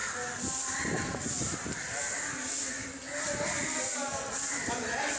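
People talking in the background, their words not clear, over street ambience, with a faint high-pitched pulsing chirp that repeats roughly once a second.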